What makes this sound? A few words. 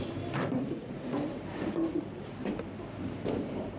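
footsteps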